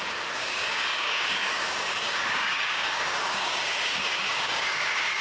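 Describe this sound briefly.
Jet engines of an Airbus A320-family airliner running at taxi power, a steady rushing whine with the level swelling and easing as it moves.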